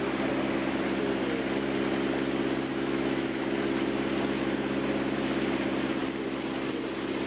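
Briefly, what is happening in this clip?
River ferry boat's engine running steadily at cruising speed, a constant drone, over the rush of water and wind as the boat moves along.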